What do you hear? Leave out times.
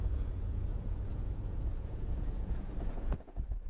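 Jeep Cherokee XJ driving on a bumpy dirt road: steady low rumble of engine and tyres on gravel.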